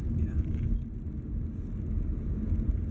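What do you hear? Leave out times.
A car driving, heard from inside the cabin: a steady low rumble of road and engine noise.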